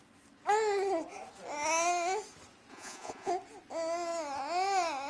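Baby babbling and cooing in drawn-out, high-pitched vowel sounds: two about half a second in and one and a half seconds in, a short one, then a long wavering one near the end.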